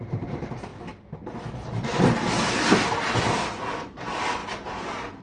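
White packing inserts scraping and rubbing against the cardboard box as they are pulled out of it, with a long, loud rub in the middle and lighter rustling after it.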